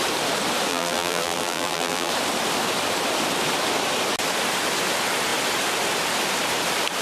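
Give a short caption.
Rushing water of a small mountain trout brook running high after heavy rain: a steady, loud rush of fast riffles and a small cascade spilling over a logjam.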